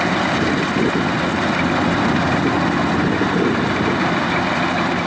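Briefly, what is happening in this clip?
Crawler rice combine harvester running under load as it cuts standing rice: a steady, loud engine and machinery noise.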